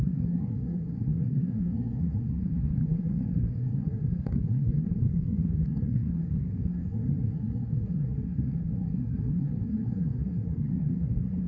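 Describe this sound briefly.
Cabin noise inside a Qantas Airbus A380 climbing after takeoff: the Rolls-Royce Trent 900 engines and rushing air make a loud, steady rumble, with a few faint clicks.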